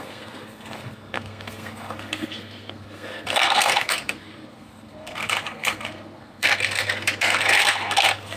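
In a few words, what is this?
plastic toys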